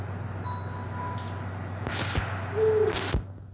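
Two sharp knocks in the second half, about a second apart, over a steady low hum. A faint thin tone sounds about half a second in.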